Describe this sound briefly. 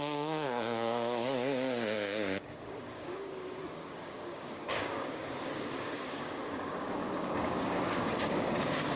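Rally cars on a gravel stage: first a Ford Focus rally car's engine revving up and dropping back again and again through gear changes as it comes on. After a sudden cut, a Mitsubishi Lancer Evolution rally car approaches, its engine building and revving through further gear changes as it nears.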